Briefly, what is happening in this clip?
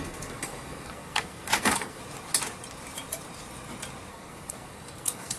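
Plastic housing of a 2006 Ford F-150 instrument cluster being handled and turned over on a workbench: scattered light clicks and knocks.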